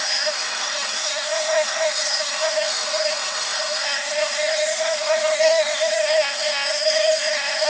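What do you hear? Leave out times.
A rotary multitool's motor spins a small grinding stone freely with a steady high whine.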